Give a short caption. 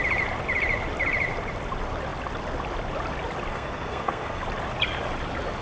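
Steady rushing of a running stream.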